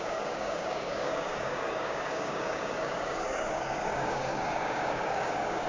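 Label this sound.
gas torch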